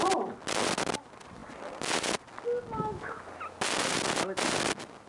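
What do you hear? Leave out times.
Pop-up tent's nylon fabric and spring frame crackling and rustling as it is handled and bent for folding, in quick irregular clusters of sharp crackles with brief gaps between them.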